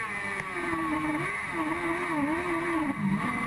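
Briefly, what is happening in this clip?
Car-cross buggy's engine heard onboard at racing speed.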